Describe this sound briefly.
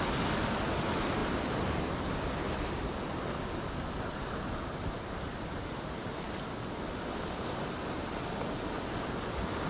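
Ocean surf: waves breaking and washing up the shore in a steady rush.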